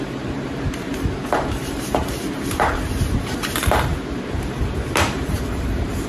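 Light metallic clicks and taps as a metal can is pushed into and turned inside a koozie made from a license plate: about five sharp clicks spread over the seconds, over a low steady hum.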